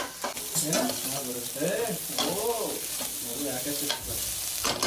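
Slotted metal spoon stirring and scraping against a stainless steel pan of onion, capsicum and sweet corn frying in butter, with a steady sizzle and repeated clinks of metal on metal.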